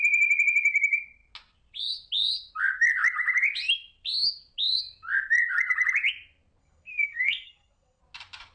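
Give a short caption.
White-rumped shama singing.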